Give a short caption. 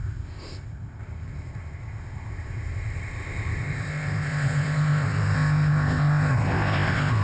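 Mahindra Scorpio SUV's diesel engine revving hard under load as it climbs a steep sandy rutted track and comes past.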